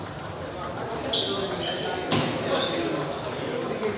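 Table tennis balls clicking off bats and tables, a few sharp ball hits with a short bright ping, the loudest about a third and just past halfway through, over people talking in a large echoing hall.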